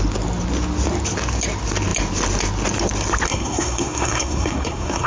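Close-miked chewing of a mouthful of burger: many soft, irregular wet mouth clicks and small smacks.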